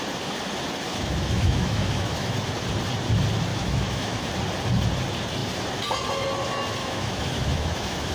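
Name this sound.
noise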